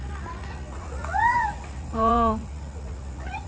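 A cat meowing: one rising-and-falling meow about a second in.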